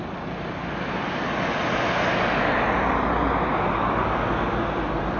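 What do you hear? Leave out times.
Road traffic: cars passing close by on the road, their tyre and engine noise swelling and fading several times.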